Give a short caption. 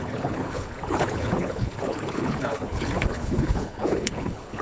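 Wind buffeting the microphone while small waves slap irregularly against the hull of a small boat on open sea water, with an occasional sharp click.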